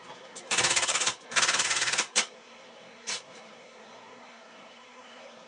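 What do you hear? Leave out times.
Welding steel in short bursts, like tack welds: several bursts of welding arc.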